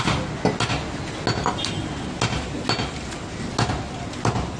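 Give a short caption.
Large butcher's cleaver chopping goat meat on a round wooden log block.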